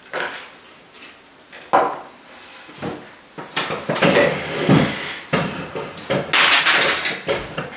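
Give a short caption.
Hard plastic parts of a JT Proflex paintball mask being handled and fitted back together on a wooden table.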